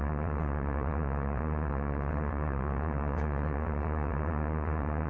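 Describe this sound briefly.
Deep, steady drone of an Airbus A320 cabin in flight: engine and airflow noise heard from a window seat over the wing, unchanging in level and pitch.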